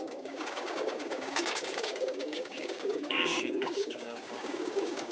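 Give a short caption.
Many racing pigeons cooing continuously in a loft, a dense, overlapping murmur, with scattered clicks and rustles as a bird is handled.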